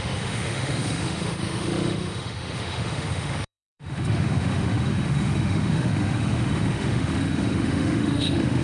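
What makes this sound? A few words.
road traffic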